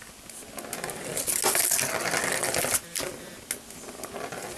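A cat batting a plastic ball around the circular plastic track of a scratcher toy: a rolling rattle with several sharp clicks and knocks, the loudest about one and a half seconds in.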